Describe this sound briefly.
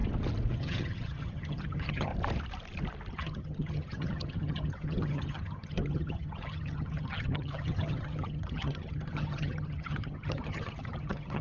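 River water rippling and splashing around a moving kayak, with many small splashes and drips.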